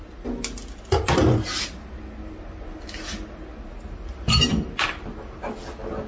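Light kitchen handling sounds: scissors snipping open a vitamin E capsule, then a few sharp clicks and clinks as the hands work over a metal mesh strainer and bowl. The loudest cluster comes about one and a half seconds in, with another pair of clicks past the middle.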